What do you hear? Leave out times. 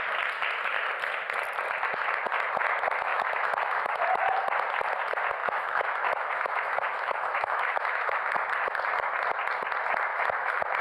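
Audience applauding steadily, a dense sustained clapping from a full house.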